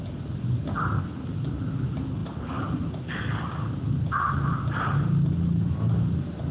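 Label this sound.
computer mouse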